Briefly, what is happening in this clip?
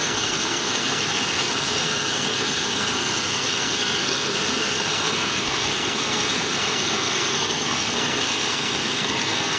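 Motorised corn sheller running steadily, a constant loud mechanical din with a steady high whine over it.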